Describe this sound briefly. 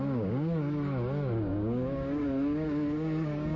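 Two-stroke motocross bike engine racing under hard throttle. Its pitch climbs and drops again and again through gear changes and throttle chops.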